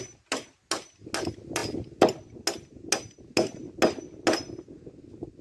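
A hammer driving a nail into a wooden plank: about ten even strikes at roughly two a second, each with a short metallic ring, stopping about four and a half seconds in.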